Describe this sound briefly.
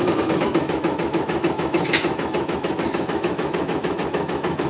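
CNY E900 computerised embroidery machine stitching a test design, its needle hammering at a rapid, even rate.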